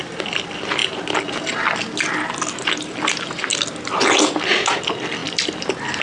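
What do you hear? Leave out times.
Close-miked eating: a person chewing and biting mouthfuls of fish curry with rice, with many wet mouth clicks and smacks. A few louder bites stand out.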